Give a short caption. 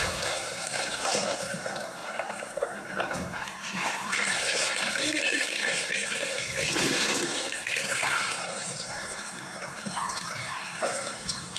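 Petrol being poured into the fuel tank of a Ryu two-stroke grass cutter, on top of a capful of two-stroke oil. It is a running stream of liquid that comes and goes in uneven surges.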